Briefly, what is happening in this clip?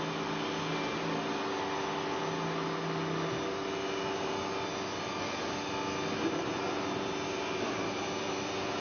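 Three-spindle CNC router running, its spindles drilling and cutting a board, with a steady machine whine and hiss.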